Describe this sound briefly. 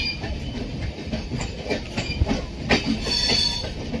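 Train running on rails, heard from inside the coach at the open door: wheels clattering in irregular knocks over rail joints and points.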